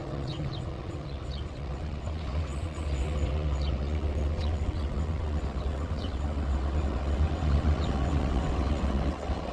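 Diesel traction of an approaching Network Rail test train: a steady low engine drone that grows gradually louder as the train draws nearer.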